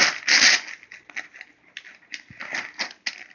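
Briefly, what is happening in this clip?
A dog tearing wrapping paper off a present, in irregular spells of crinkling, rustling and ripping paper.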